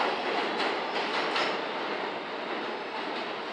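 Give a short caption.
New York City subway Q train pulling away from an elevated station.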